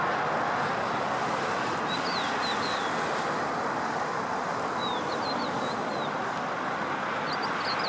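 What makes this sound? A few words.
jet airliner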